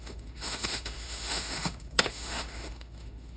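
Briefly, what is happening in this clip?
Clear plastic wrapping on plastic agility poles crinkling and rustling as the poles are handled, in irregular crackles with sharper clacks now and then.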